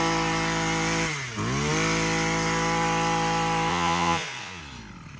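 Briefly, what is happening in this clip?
Maruyama 24cc two-stroke brush cutter engine running.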